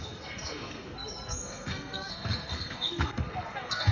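A basketball being dribbled on an indoor court, thumping repeatedly at an uneven pace, with indistinct voices in the hall.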